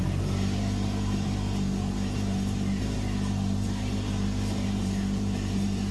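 Side-by-side UTV's engine running steadily while driving up a dirt trail, heard from the vehicle's cab, at a steady pitch with a slight rise about half a second in.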